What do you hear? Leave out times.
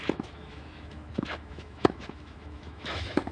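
Tennis ball struck by rackets and bouncing during a baseline rally on a clay court.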